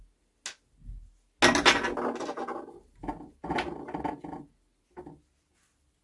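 Brass spindle nut worked by hand in its seat on a steel lathe slide, scraping and grating against the metal and loose chips in several bursts, the loudest about one and a half seconds in. A couple of soft knocks and a click come first.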